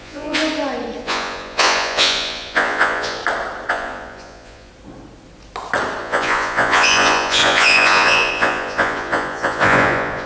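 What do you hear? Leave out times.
Table tennis rallies: the celluloid-type ball clicks off paddles and table in quick strings of hits, four rallies with short pauses between them.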